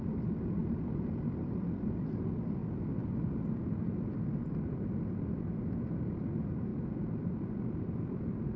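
Steady cabin noise of a jet airliner on approach: a continuous low rumble of turbofan engine and rushing airflow, heard from inside the cabin at a window seat over the engine.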